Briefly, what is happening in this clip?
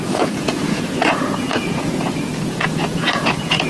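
Hand tin snips cutting thin sheet steel.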